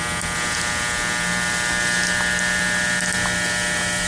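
Steady electrical hum with many overtones and a constant pitch, with a few faint light ticks.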